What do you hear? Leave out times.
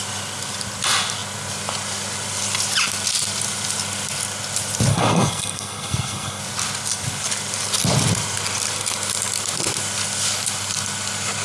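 Scattered clicks, taps and small knocks of hands handling tape-machine equipment on a table.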